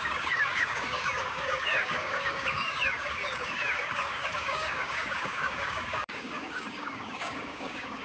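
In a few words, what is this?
chickens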